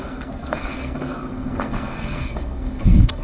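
Mountain bike setting off down a dirt downhill trail, rolling and rattling with a few clicks. About two and a half seconds in, wind starts buffeting the microphone loudly as the bike picks up speed.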